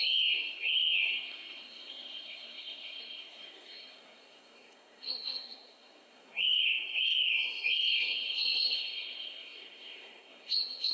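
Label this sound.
songbird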